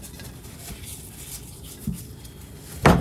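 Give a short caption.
Handling noise from lifting a cheesecloth bag in a glass jar: a couple of faint clicks.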